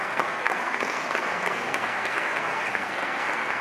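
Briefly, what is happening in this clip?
Audience applauding, a dense steady clapping that starts right as the choral singing ends.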